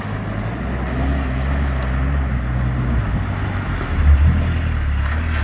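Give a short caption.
UAZ-452 van's 2.4-litre petrol engine working hard as it wades through a flooded stream and climbs out onto the bank, its pitch rising and falling with the throttle, over the splash of water around the wheels.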